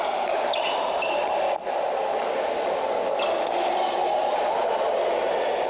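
Pickleball paddles hitting a hard plastic ball during a doubles rally, heard as sharp pops and short high pings, over a steady din in a large indoor hall.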